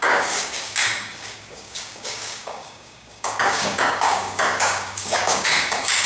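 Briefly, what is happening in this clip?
Table tennis rally.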